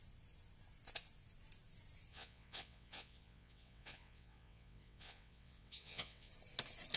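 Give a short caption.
Scattered sharp clicks and light rattling of plastic rhinestone mesh ribbon being handled.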